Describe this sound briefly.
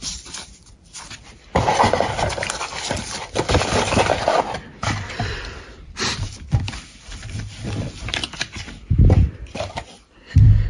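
Hands handling cardboard and paper packaging.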